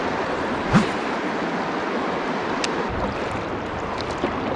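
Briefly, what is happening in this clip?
River water rushing steadily.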